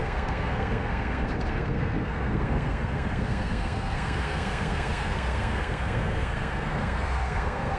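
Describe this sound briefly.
Steady rush of wind over a bicycle-mounted GoPro's microphone while riding at race speed, with a low rumble and a faint steady hum underneath.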